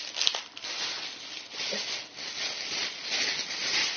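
Plastic packaging rustling and crinkling as it is handled, with a few sharp clicks near the start.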